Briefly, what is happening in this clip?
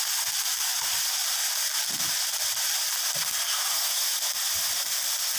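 Stir-fry sizzling steadily in a hot non-stick wok as a wooden spatula stirs it, with scattered soft knocks and scrapes of the spatula on the pan.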